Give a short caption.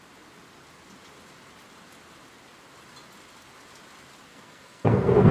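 Steady rain with a thunderstorm.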